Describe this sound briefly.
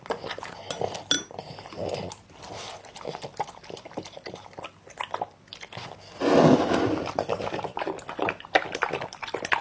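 French bulldog eating broth and noodles from a ceramic bowl.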